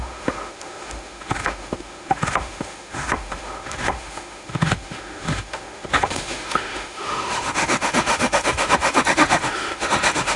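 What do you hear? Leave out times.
A knife carving a notch into a green branch: irregular sharp cuts and knocks as the blade bites into the wood.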